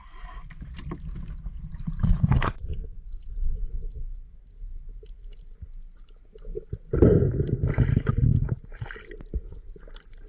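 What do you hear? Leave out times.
Muffled water gurgling and sloshing picked up by a camera held underwater. It comes in loud, irregular bursts with quieter rumbling stretches between.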